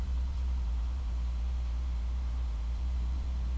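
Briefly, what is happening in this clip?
Peterbilt garbage truck with an Amrep automated side loader, its diesel engine running with a steady low drone.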